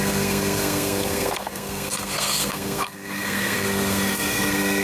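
A steady mechanical hum with a low pitch and overtones. It dips briefly twice, and a few light clicks come in the middle.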